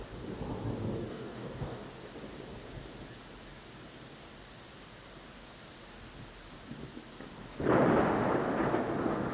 Parmiter street, London borough of Tower Hamlets, London - Thunder and rain
Thunder in London, recorded with Zoom H1 recorder.
Greater London, UK